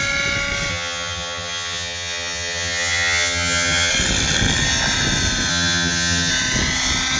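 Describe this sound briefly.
X-Cell 90 radio-controlled model helicopter in flight: its .90-size two-stroke glow engine and rotors make a steady high whine. The pitch wavers and sweeps up and down a few times as the helicopter manoeuvres.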